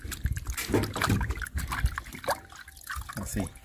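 Water splashing and dribbling in a glass bowl as hands rub and rinse a piece of cooked snail meat, in a run of irregular small splashes.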